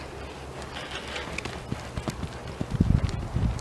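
Hoofbeats of a ridden horse thudding on loose arena sand, getting louder and heavier about three seconds in.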